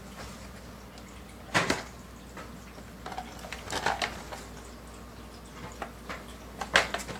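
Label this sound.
hamster ball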